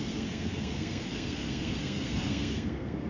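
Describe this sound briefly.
Steady low drone of a standing WAP-5 electric locomotive's running machinery.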